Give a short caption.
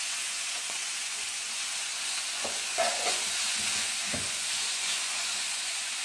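Onion-tomato masala sizzling steadily in a frying pan as boiled potato chunks are stirred and broken up into it with a spatula, with a few knocks of the spatula against the pan.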